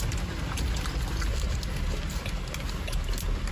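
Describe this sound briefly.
Rain falling on the car, heard from inside the cabin: scattered, irregular drop taps over a low steady rumble.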